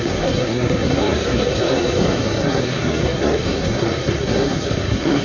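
Speedway bike's single-cylinder engine running steadily at low revs, heard from a camera on the bike.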